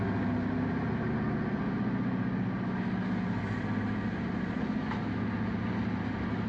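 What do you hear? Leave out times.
Terex RH400 hydraulic mining shovel's engines running with a steady, loud drone.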